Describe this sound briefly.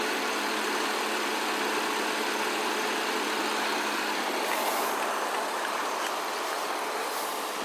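Steady engine idle hum with a constant hiss over it, unchanging throughout.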